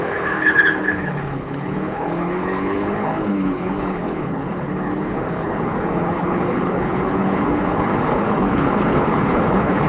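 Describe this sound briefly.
Kia Magentis GD's 2.0-litre four-cylinder engine, without a catalytic converter, under hard acceleration, heard inside the cabin.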